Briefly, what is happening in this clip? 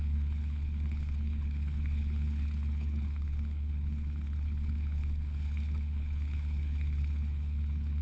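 Outboard motor of a small open fishing boat running steadily under way, a constant low drone with water rushing past the hull.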